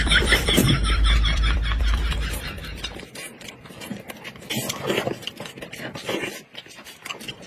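Close-miked eating sounds: wet chewing and lip smacks as braised chicken drumstick and fruit are bitten and chewed, in small irregular clicks. A short laugh trails off at the very start, and a low hum stops about three and a half seconds in.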